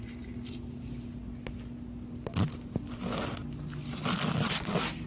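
Dry rustling and scraping in irregular bursts, preceded by a few sharp clicks; the rustling grows louder from about halfway in.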